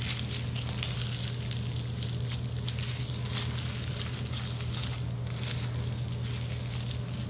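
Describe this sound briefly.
Clear slime mixed with crushed orbeez (water bead) pieces being stretched and torn by hand, giving scattered crinkling crackles and small pops.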